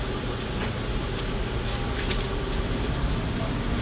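Steady low rumble and hum of a warship's machinery heard on its bridge, with a few faint clicks.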